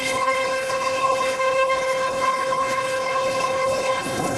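CNC router spindle running with a steady high whine while the bit cuts a contour through the sheet. About four seconds in, the whine shifts slightly and the cutting noise grows louder.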